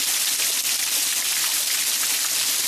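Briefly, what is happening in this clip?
Small forest waterfall pouring down a mossy boulder and splashing onto the rocks and pool below: a steady, even hiss of falling water.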